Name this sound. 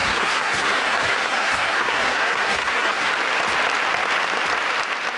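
applause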